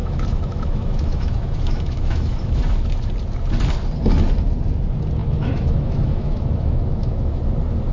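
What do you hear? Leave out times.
Cabin of a moving bus: a steady low rumble of engine and road noise heard from inside the coach.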